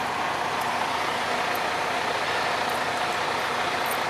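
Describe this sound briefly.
Steady drone of a nearby vehicle engine idling, with a faint constant hum and a few small faint clicks.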